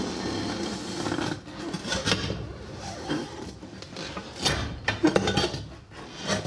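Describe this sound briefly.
Steel tire spoons prying a garden tractor tire's bead off its steel wheel rim by hand.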